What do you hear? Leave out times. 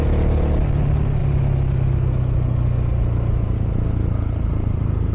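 Bajaj Dominar's single-cylinder engine running while the bike is ridden, heard from the rider's position with wind rush.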